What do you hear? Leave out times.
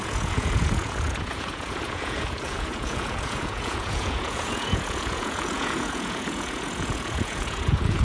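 Bicycle tyres crunching and rattling over a gravel trail.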